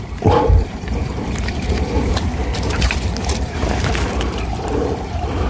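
Gloved hands rummaging through wet leaf litter, moss and twigs to pick up a small salamander, with scattered small clicks and rustles over a faint steady trickle of stream water. A short low sound comes about half a second in.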